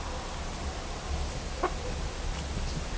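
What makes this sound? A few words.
drill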